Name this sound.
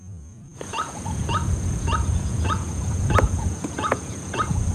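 waterhen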